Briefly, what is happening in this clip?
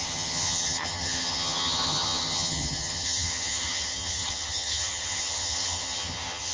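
Oxy-gas torch flame hissing steadily as it heats a truck's wheel hub and wheel nuts.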